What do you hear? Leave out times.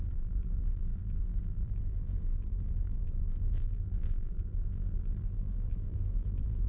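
Steady low rumble of road and engine noise heard inside the cabin of a moving Mercedes-Benz car.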